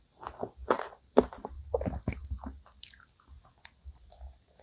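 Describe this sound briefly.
Close-miked biting and chewing of a crème brûlée cream donut, its caramelized sugar top crunching at irregular intervals between softer chewing.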